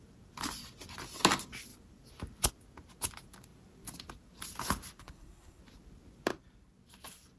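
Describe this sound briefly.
Product packaging being handled and torn open: irregular clicks, taps and scratchy tearing rustles.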